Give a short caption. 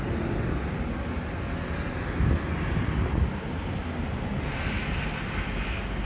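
City street traffic with a city bus driving past close by.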